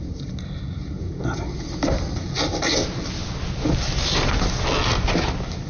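A single knock about two seconds in, then paper rustling and rubbing as the pages of a book are handled, over a steady low room hum.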